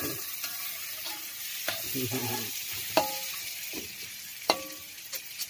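Chopped straw mushrooms with chili and tomato frying in a wok with a steady sizzle, stirred with a metal spatula that scrapes and clanks sharply against the pan several times, a few clanks briefly ringing.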